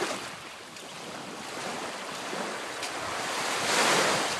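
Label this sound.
waves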